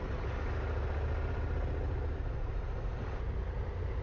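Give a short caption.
Motorcycle being ridden along a road.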